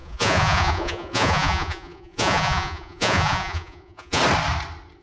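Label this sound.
rifle gunshot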